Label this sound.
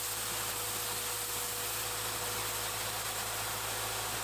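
snow sweeper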